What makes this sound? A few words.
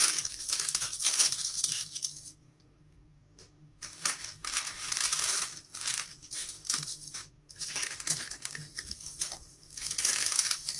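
paper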